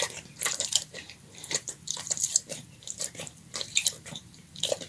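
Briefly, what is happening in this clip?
A dog eating: irregular chewing and crunching, a string of short clicks.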